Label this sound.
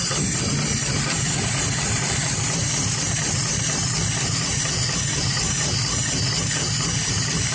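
sewing machine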